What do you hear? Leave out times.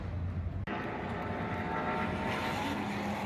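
A field of NASCAR Truck Series race trucks, V8 engines running together at low warm-up-lap speed, a steady drone of many engines.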